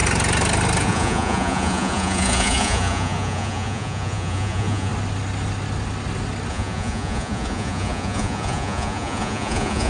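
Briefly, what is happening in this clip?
Diesel tractor engines running steadily.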